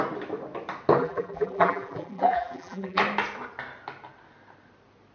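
Women's voices talking, mixed with sharp clicks and clatter of makeup containers being handled as a lipstick is sought; it all stops about four and a half seconds in.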